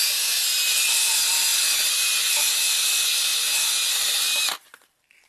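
Drill-driven wire brush scouring the aluminium block of a Reliant engine to clean it: a steady, high, scratchy hiss over the drill's whine. It stops suddenly about four and a half seconds in.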